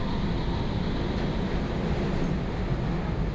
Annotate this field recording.
Binaural recording of ride from Neos-Kosmos to Acropoli with M2 line. Recorded with Soundman OKM + Sony D100